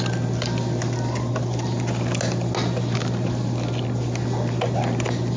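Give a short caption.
Latex balloon being stretched and handled by hand, giving scattered short snaps and clicks, about seven of them, over a steady low hum.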